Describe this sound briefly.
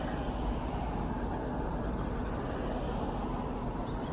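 Steady road and street-traffic noise heard while riding a fat-tire e-bike through city streets. The noise is heavy in the low end, with no sharp sounds.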